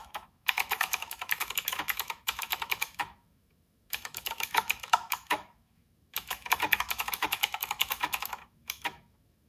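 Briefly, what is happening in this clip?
Fast typing on a typewriter-style mechanical keyboard with round keycaps.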